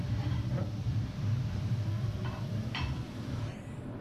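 Steady low rumble of a teppanyaki grill's overhead extraction hood, with a few light clinks of utensils about two and a half seconds in.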